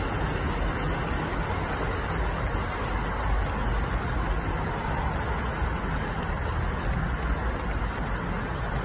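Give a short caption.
Steady low rumble of road traffic with a faint engine hum.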